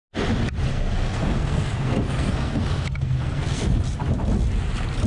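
Wind buffeting the microphone on a fishing boat under way, with the 100 hp outboard motor running as a steady low hum and water rushing past the hull. The sound drops out for an instant near the start.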